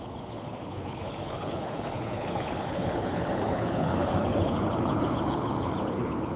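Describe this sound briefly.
A vehicle passing on the street.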